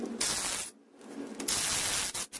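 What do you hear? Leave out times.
DeWalt cordless driver running in repeated short bursts as it backs out the bolts of a Dana 44 front differential cover.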